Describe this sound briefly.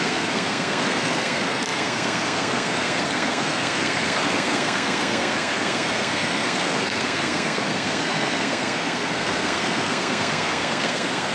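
Shallow, fast river water rushing over gravel and stones in a steady, even wash.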